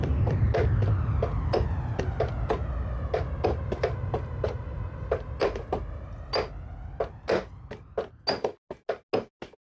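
Sharp clicks and knocks at irregular intervals, coming faster and closer together toward the end, over a low hum that fades away.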